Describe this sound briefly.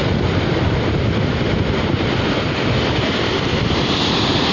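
Shallow sea surf washing up and draining back over sand, with wind buffeting the microphone in a steady low rumble.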